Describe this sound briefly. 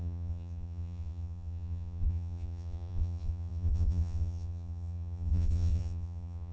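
Steady low rumble of road and wind noise from a moving car, heard with a window open.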